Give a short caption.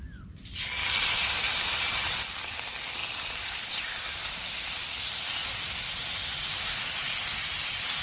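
Beaten eggs sizzling in hot oil in a cast-iron skillet, with a few sharp knocks of a utensil as they are stirred.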